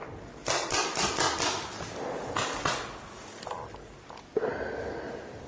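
Paintball marker firing: five quick pops at about four a second, then two more about a second later.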